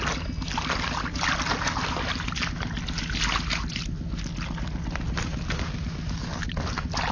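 A steady low engine drone with irregular bursts of water splashing.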